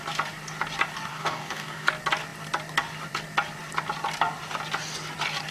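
Sugar syrup being stirred in a pot on the stove: a utensil scraping and clicking irregularly against the pan bottom, several strokes a second, with undissolved sugar grains still grating underneath.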